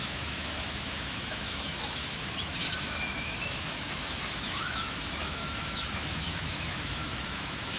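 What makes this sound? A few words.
flamingo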